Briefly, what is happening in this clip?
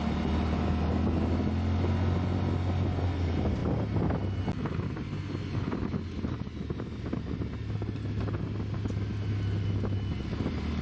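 Side-by-side UTV engine running as the machine drives along a rough dirt road.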